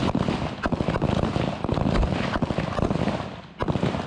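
M4 carbines firing a rapid, irregular string of 5.56 mm rifle shots on the range, each with a short ringing tail. The shooting thins out about three and a half seconds in, with one or two last shots near the end.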